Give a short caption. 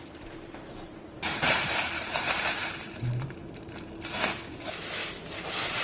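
Thin clear plastic bag crinkling and rustling as it is handled and pressed against the floor.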